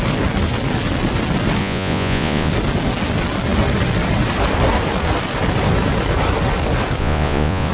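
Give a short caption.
Wind rushing over the microphone of a moving Yamaha NMAX scooter, with the scooter's engine and road noise running underneath.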